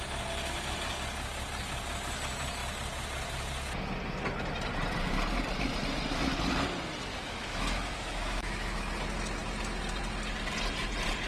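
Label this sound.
tractor engine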